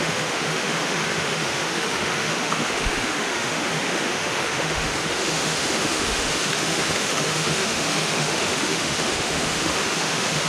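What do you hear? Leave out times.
Rocky woodland stream rushing steadily over stones and small cascades.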